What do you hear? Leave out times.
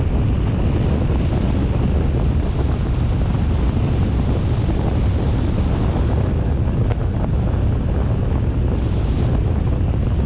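Steady wind and road noise from a moving car: a constant low rumble with wind buffeting the microphone.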